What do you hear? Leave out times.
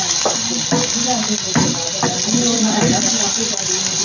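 Onions and green chillies frying in oil in a karahi, stirred with a wooden spoon that clicks and scrapes against the pan.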